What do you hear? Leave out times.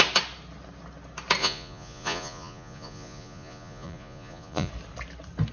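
Kitchen utensils knocking and clinking against a nonstick pan as pieces of fuzzy gourd are moved about in simmering braising liquid.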